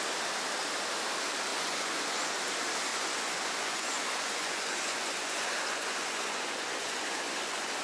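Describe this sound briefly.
Fast river water rushing steadily through a rocky channel.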